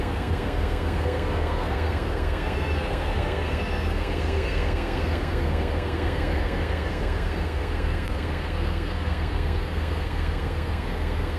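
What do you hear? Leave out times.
Freight train of box wagons running along the tracks: a steady low rumble.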